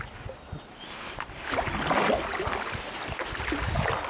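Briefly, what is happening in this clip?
Paddle strokes in calm lake water: irregular soft splashes and drips.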